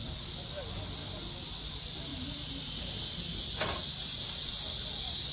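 A chorus of cicadas in the trees, a steady high shrill drone that grows louder about three and a half seconds in.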